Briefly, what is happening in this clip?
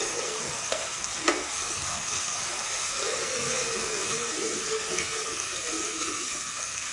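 Ground masala paste sizzling loudly in hot oil in a stainless steel kadai as it is stirred in with a spatula.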